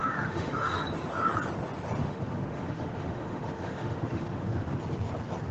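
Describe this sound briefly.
Steady background noise picked up by the presenter's microphone.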